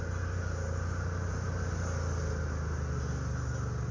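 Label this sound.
UTV engine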